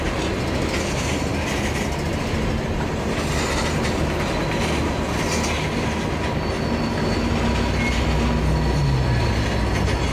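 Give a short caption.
Norfolk Southern freight train 67X climbing past, its freight cars rolling by with steady wheel clatter on the rails.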